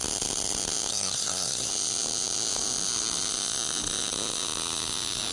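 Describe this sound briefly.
MIG welding arc burning steadily, a continuous crackling hiss.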